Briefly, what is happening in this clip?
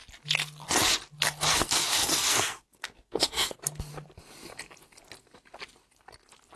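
A person eating close to the microphone: crunching bites and chewing in irregular bursts.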